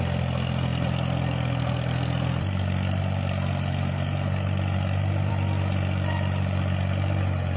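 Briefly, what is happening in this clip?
Tractor engine idling steadily, an engine sound laid over a toy tractor.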